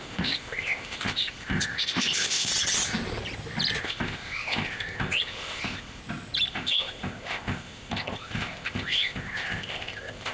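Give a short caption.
A flock of budgerigars chirping and chattering, with short, high calls scattered throughout.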